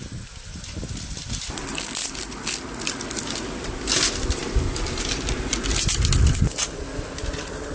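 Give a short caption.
Scattered sharp clicks and knocks, typical of handling utensils and food during cooking.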